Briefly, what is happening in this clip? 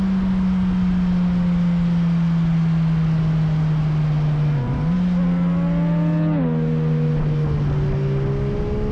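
2009 Suzuki GSR 600's inline-four engine running through a Yoshimura dual exhaust with the dB killers removed, cruising with a steady drone that slowly drops in pitch.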